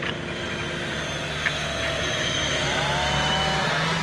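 M2 micro RC helicopter flying low, its electric motor and rotors whirring steadily, with a brief shift in pitch about three seconds in as the speed changes.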